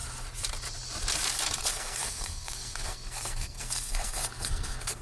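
Paper and cardstock pages of a handmade journal rustling and crackling as hands slide over them and turn a page, with many small ticks and scrapes.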